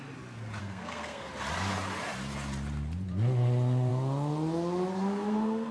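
Rally car engine dropping in pitch as the car slows into a tight bend, with a rushing burst of tyre noise as it slides about one and a half seconds in. Then the engine pulls hard, its pitch rising steadily as the car accelerates away.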